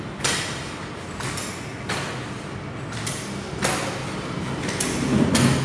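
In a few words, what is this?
crutches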